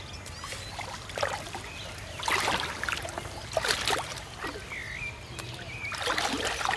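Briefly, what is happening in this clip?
Hands groping and splashing in shallow muddy water.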